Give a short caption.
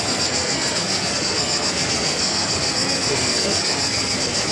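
A steady, dense chorus of cicadas buzzing high and continuously, over the even rush of flowing river water.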